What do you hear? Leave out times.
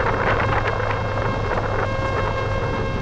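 Steady whine of an RC airship's electric propeller motors running at constant speed, a held tone with overtones.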